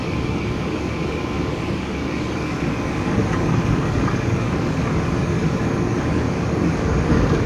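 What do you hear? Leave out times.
Steady engine and road noise heard from inside a moving vehicle.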